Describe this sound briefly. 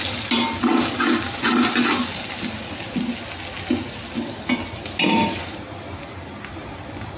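Sliced onions sizzling in hot oil in a large aluminium pot, stirred with a metal ladle that scrapes against the pot.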